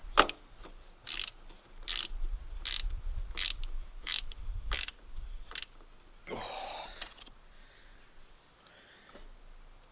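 Screwdriver turned by hand to drive a screw into a metal awning rail, with a sharp click about every three-quarters of a second, eight or nine in all. About two-thirds of the way through comes one short, louder rush of noise.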